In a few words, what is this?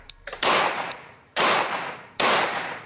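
pistol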